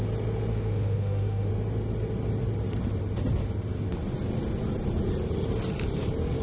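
Car engine and road rumble heard from inside the cabin while driving slowly: a steady low hum that fades about halfway through, leaving a rougher rumble.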